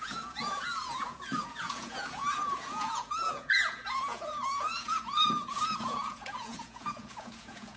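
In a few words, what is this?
puppy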